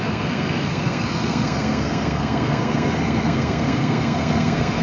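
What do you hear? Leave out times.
Bell 206B JetRanger helicopter running with its main rotor turning: the steady whine of its turboshaft engine over a continuous rotor and engine rush.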